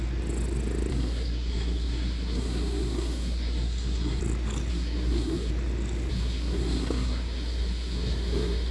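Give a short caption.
A domestic cat purring steadily, close up.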